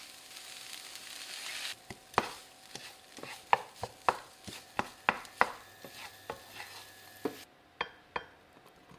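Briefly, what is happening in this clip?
Fried rice sizzling in a nonstick frying pan while it is stirred with a wooden spatula.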